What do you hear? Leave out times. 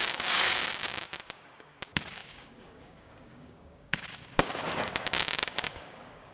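Amey consumer firework cake batteries firing.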